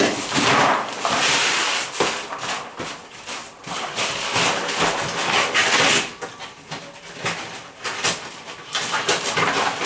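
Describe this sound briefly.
A bull terrier tearing wrapping paper off a gift box with its teeth and paws.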